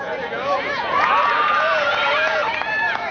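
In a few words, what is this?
softball bat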